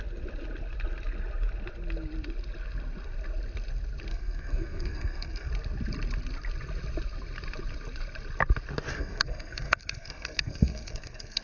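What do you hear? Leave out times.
Water sounds picked up by an action camera held underwater: a muffled, steady wash and gurgling with a low rumble.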